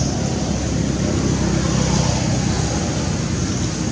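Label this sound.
background rumble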